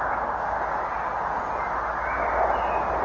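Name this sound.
outdoor ambience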